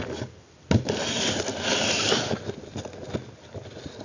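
Handling noise: a knock about a second in, then rubbing and scraping against the device close to the microphone for about a second and a half, with a few light clicks after.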